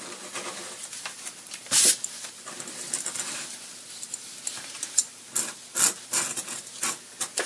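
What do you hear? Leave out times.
Book repair knife scraping and cutting old paste-down paper along the edge of a book's cover board, in short, faint, scratchy strokes, a few of them louder.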